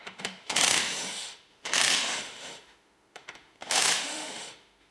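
A handheld power tool spins a socket on the engine block's main bearing cap bolts in three short bursts about a second apart, loosening the bolts.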